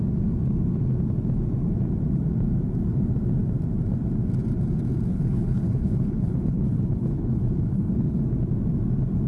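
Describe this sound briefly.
Jet airliner cabin noise heard from a window seat in flight: a steady low rumble of engines and rushing air.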